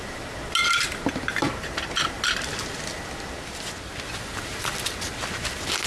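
Metal camp cooking pot being handled: a sharp ringing clank about half a second in, then scattered lighter clinks and knocks.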